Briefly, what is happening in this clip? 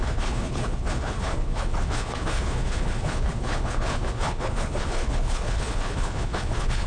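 Wide flat paintbrush rubbing and scratching faintly across canvas in quick, repeated strokes as paint is blended into the sky.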